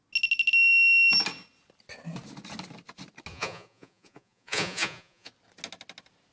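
A handheld electrical tester beeping: a rapid run of short high beeps that runs into one steady beep lasting about a second. Clicks and rattles of tools and wires being handled follow.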